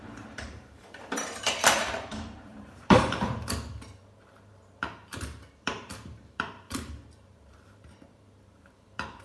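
Kitchen knife chopping almonds on a wooden cutting board: a scraping rustle of the nuts on the board, a heavy knock about three seconds in, then a string of short sharp chops spaced about half a second to a second apart.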